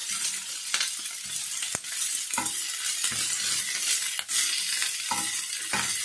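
Julienned cabbage, carrot and capsicum sizzling as they shallow-fry in a pan, under a steady hiss. A slotted spatula stirs and tosses them, scraping and tapping against the pan several times.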